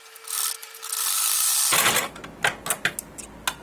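Usha sewing machine running to sew a short straight seam through fabric, starting about a second in and going for a second or two, followed by a few sharp clicks.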